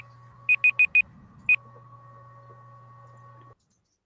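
Online countdown timer's alarm going off as it reaches zero, signalling that the two-minute time limit has run out: quick high beeps, all at one pitch, in groups of four. It stops after one more beep, a little under two seconds in, when the timer is reset.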